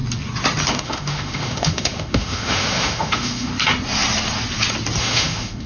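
Plastic pocket pages of a card binder being handled and turned: faint crinkling with scattered light clicks of the sleeves under the hands.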